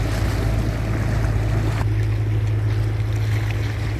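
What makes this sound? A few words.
boat engine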